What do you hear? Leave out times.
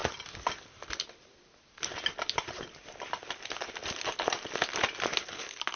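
A clear plastic pouch crinkling and crackling as gloved hands turn it over, with frequent sharp clicks from the small items packed inside, picked up close to the microphone.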